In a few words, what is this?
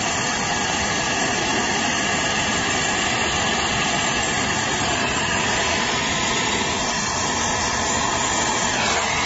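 torch flame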